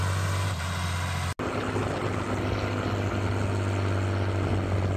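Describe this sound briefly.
Fendt 311 LSA tractor's diesel engine running steadily while driving with a trailer, heard close to the exhaust stack.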